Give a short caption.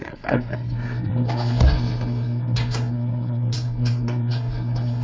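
A person and a small puppy moving about on a wooden floor: rustling and light taps.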